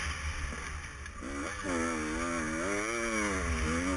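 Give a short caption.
Motocross dirt bike engine revving up and down over and over as it is ridden hard around a dirt track.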